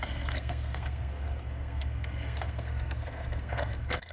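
Light, irregular clicks and taps of a bolt, nut and metal mounting bracket being handled and fitted by hand, over a steady low hum that cuts off shortly before the end.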